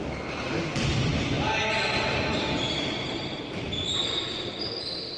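Basketball game on an indoor court: the ball thuds once about half a second in, then players' sneakers give short, high squeaks on the gym floor, all with the echo of a large hall.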